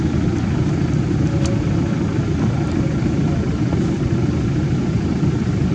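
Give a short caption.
Steady low outdoor background rumble, with a few faint ticks.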